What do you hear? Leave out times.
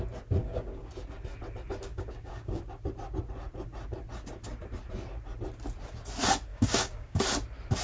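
Soft rubbing of an eraser on drawing paper, in many short back-and-forth strokes.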